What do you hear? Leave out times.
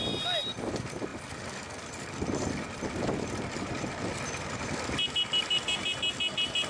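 A pack of motorcycles running in close behind a bullock cart at speed.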